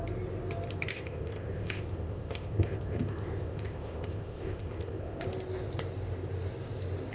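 Black urad dal and rice batter frying in hot oil on a low flame, a faint sizzle with scattered small, sharp pops and crackles.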